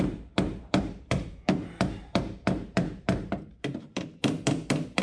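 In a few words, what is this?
hammer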